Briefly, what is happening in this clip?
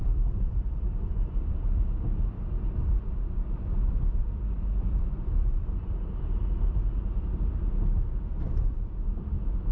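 Car driving: a steady low rumble of road and wind noise.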